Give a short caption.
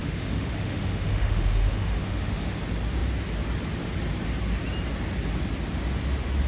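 Small birds singing, with short high chirps and a couple of rapid trills, over a steady rushing noise of a shallow stream and a low rumble.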